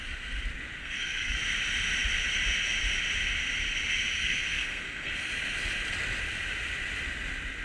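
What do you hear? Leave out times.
Skis hissing and scraping over firm groomed snow through a series of turns.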